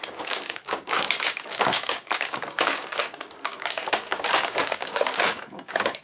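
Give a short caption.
Clear plastic blister packaging crackling and crinkling in a dense run of clicks as small porcelain tea-set pieces are worked out of it.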